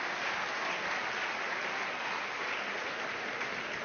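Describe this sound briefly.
Large stadium crowd of tennis spectators applauding, an even, sustained clapping.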